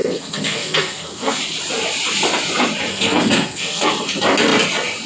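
Metal spatula scraping and knocking in a frying pan as a pizza is worked loose and slid out, over a light steady hiss.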